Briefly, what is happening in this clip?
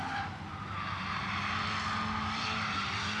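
LS V8-swapped Nissan S13 drifting, its engine revving up and down with loud tyre skidding and squeal.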